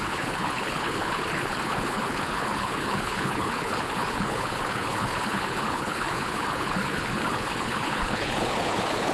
stolzembourg, camping place, our
On a camping place at the river our.
The water flows over a low, long stone line that has been build by children here and functions like a small dam.
Stolzembourg, Camping Platz, Our
Auf einem Campingplatz am Fluss Our. Das Wasser fließt über eine flache lange Steinmauer, die von Kindern hier gebaut wurde und wie ein kleiner Damm funktioniert.
Stolzembourg, terrain de camping, Our
Sur un terrain de camping près de la rivière Our.
L’eau coule par-dessus une longue rangée de pierres que des enfants ont posées et qui fait comme un petit barrage.
Luxembourg